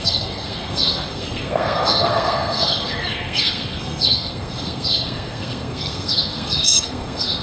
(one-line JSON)
{"title": "Ramat Gan, Israel - Morning birds", "date": "2016-03-19 08:54:00", "latitude": "32.06", "longitude": "34.83", "altitude": "56", "timezone": "Asia/Jerusalem"}